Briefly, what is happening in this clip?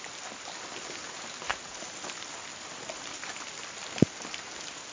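Steady rain falling, an even patter with a few sharper drop taps scattered through it.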